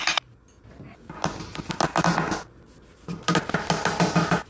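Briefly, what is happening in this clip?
A few faint clicks.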